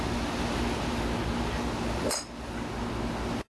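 Steady outdoor background noise with a faint hum. One sharp metallic clink about two seconds in, after which the background is quieter. The sound cuts off abruptly just before the end.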